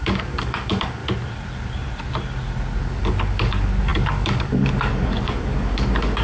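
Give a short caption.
Typing on a computer keyboard: faint, irregular keystrokes in short quick runs, over a low steady hum.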